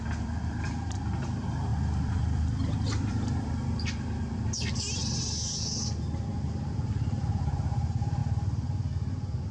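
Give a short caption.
A steady low motor-vehicle engine rumble.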